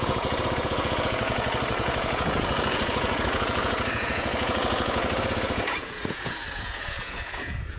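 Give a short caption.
Irregular scraping and knocking of a KTM Freeride dirt bike being handled on rocks.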